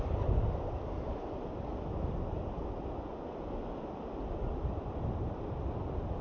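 Shallow river water running over stones in a riffle: a steady rush of water, with wind rumbling on the microphone.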